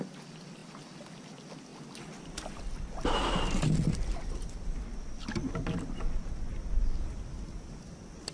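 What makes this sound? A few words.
water splash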